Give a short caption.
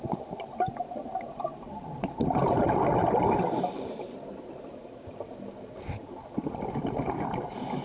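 Scuba breathing through a regulator underwater.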